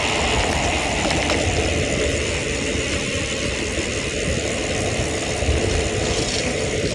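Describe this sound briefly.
Bicycle riding along paving: a steady rush of wind and rolling tyre noise with a rumbling low end, and a few sharp clicks.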